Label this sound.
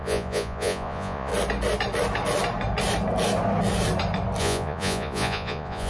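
sandpaper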